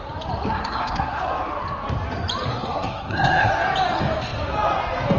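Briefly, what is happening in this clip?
Basketball game sound in a large hall: a ball bouncing on the hardwood court and players' and crowd voices.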